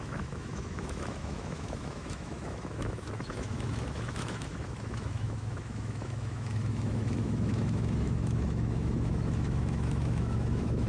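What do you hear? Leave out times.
Vehicle engine running steadily as it drives along.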